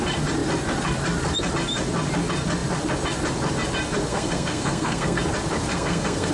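The E.P. Ripley steam locomotive running, heard from inside its cab: a steady hiss of steam over the even, rhythmic clatter of the moving engine.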